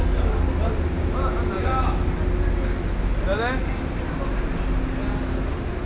Hualien Station, Taiwan - walk in the Street
Walked through the underpass from the station platform to the station exit, Binaural recordings, Zoom H4n+ Soundman OKM II